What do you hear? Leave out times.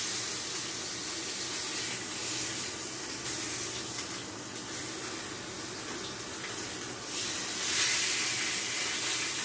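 Oil sizzling steadily in a frying pan on a gas stove, the hiss swelling now and then.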